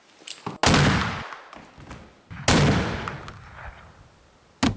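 Two loud gunshots about two seconds apart, each ringing out and fading over about a second, then a shorter, sharp crack near the end.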